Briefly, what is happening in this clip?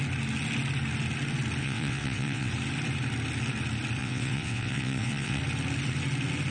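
Twin supercharged engines of a Super Modified pulling tractor at full throttle under the load of a weight-transfer sled, rising in pitch and growing louder.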